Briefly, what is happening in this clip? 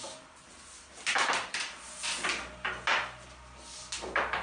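Long thin wooden rolling pin (oklava) rolling and knocking on a glass tabletop while yufka dough is rolled out. It makes a series of irregular short knocks and scrapes.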